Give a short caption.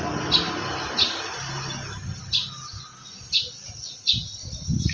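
Close-up eating sounds: shells of boiled shellfish clicking as they are pried apart by hand, with stretches of chewing and mouth noise. Small birds chirp over and over in the background.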